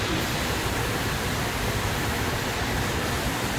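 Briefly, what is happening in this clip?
Steady machinery noise in a glass-processing hall: an even rushing hiss with no distinct strokes, knocks or tones.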